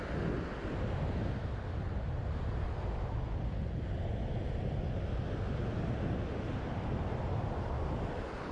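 Surf breaking and washing onto a sandy beach, a steady rush of waves, with wind buffeting the microphone as a low rumble.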